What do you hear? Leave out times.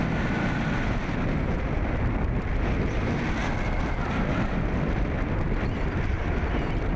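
RC plane's motor and propeller heard from an onboard camera, a steady whine over wind rushing across the microphone.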